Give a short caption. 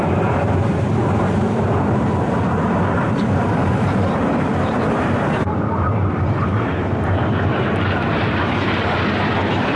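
Aermacchi MB-339 PAN jet trainers flying overhead, their Rolls-Royce Viper turbojets making a loud, steady rushing noise.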